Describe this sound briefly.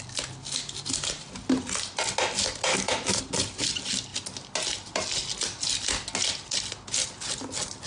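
A knife scraping the scales off a whole hilsa fish in a stainless-steel sink: quick, uneven rasping strokes in bursts.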